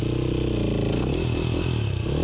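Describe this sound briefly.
Dirt bike engines running on a rough trail, with many short throttle blips rising and falling in pitch as the bikes are worked along at low speed.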